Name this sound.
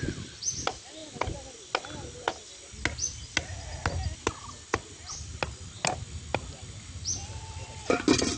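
pot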